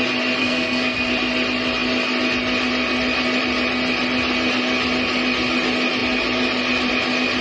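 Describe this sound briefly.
Electric stand mixer running at a steady speed, its motor giving one unchanging whine as the beater churns a mixture in a stainless steel bowl.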